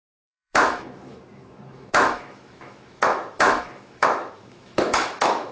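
A slow clap: after a second of silence, single hand claps about a second apart, each with a short echoing tail, that come faster and closer together toward the end as more hands join in.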